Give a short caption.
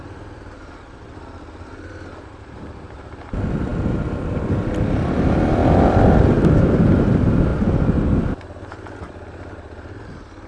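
KTM adventure motorcycle running at trail speed, heard faintly through a helmet-mounted microphone.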